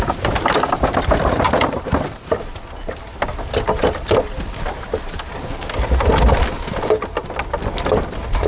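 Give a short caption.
Bullock cart on the move: the bullocks' hoof steps and the cart's wheels and frame knocking and rattling, heard as a continuous, irregular clatter of clicks and knocks.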